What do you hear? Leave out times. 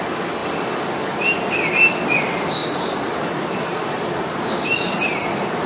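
Baby parrot chirping over and over while begging at feeding time.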